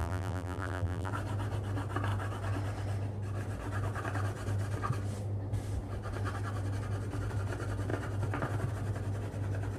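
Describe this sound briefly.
Colour pencil shading on paper in quick back-and-forth strokes, a faint continuous scratching with a couple of short pauses, as blue is faded across a large area.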